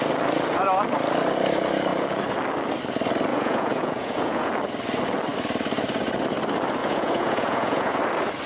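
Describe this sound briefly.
Enduro dirt bike engine running as it is ridden along a dirt trail, its note rising and falling with the throttle, over a steady rush of wind noise on the microphone.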